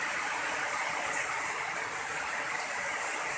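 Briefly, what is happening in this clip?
Steady rain falling on roofs and the ground, an even hiss.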